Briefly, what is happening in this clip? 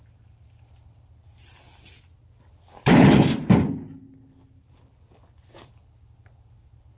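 Cut firewood logs tossed one at a time into a small steel dump trailer.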